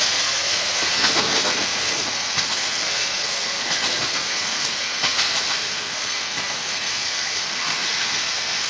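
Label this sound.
freight train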